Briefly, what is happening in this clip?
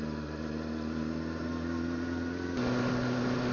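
Triumph Speed Four motorcycle's inline-four engine running on the road, its note rising slowly.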